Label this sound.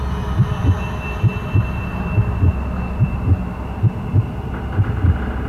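thuds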